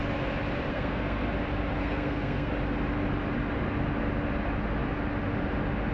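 Ferry under way: a steady, unchanging drone of engines and machinery with a constant low hum.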